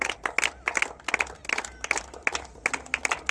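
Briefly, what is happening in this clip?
A small group of people clapping by hand, a steady run of sharp claps with no break.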